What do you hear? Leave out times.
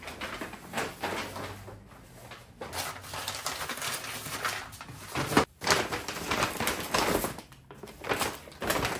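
Groceries being unpacked and put away: irregular rustling and crinkling of bags and packaging, with items set down and a few sharp knocks.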